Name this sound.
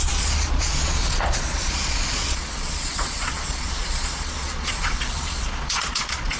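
spray can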